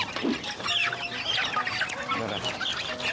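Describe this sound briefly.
A flock of Rhode Island Red and upgraded native hens calling as they feed at a trough.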